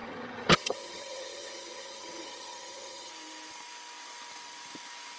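A single sharp click about half a second in, then a faint steady hum with a thin high tone running under it, and a few soft taps near the end.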